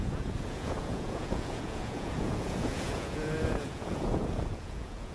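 Sea surf washing on the beach, with strong wind buffeting the microphone in a low rumble; a wave's hiss swells about two and a half seconds in.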